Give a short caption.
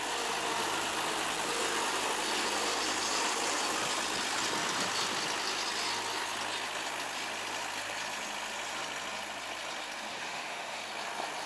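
Thomas 133 skid-steer loader's engine running steadily as the machine drives and works.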